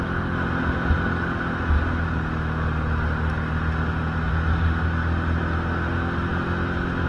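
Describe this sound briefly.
ATV engine speeding up.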